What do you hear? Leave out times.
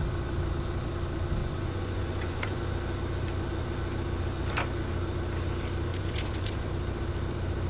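Excavator diesel engine idling steadily, with a steel tow chain clinking and rattling as it is handled and dragged.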